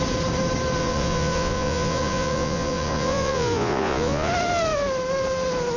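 Vortex 250 Pro racing quadcopter's motors and propellers whining steadily, heard from the onboard camera over a low wind rush. About two-thirds of the way in the pitch dips, swoops up and settles back as the throttle is cut and opened again through a turn.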